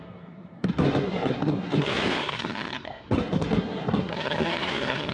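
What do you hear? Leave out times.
Two Rubro fireworks cakes, the Event Grand Finale and the Event Cake No.5, firing at the same time.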